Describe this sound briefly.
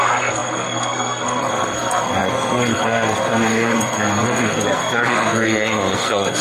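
Valve seat cutting machine with a single-blade radius cutter cutting a hard exhaust valve seat in a cylinder head: a steady machine whine with the scraping of the blade in the seat, the cutter fed down slowly to let it cut.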